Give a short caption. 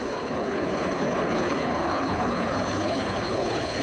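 Loud jet noise from a Lockheed Martin F-35B Lightning's Pratt & Whitney F135 engine, first hovering on its lift fan.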